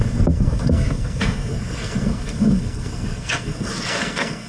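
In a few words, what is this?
knocks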